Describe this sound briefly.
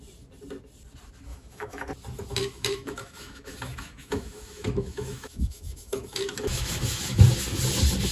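A white wipe rubbed back and forth over the casing of a Sony SLV-X312 video cassette recorder, in stretches.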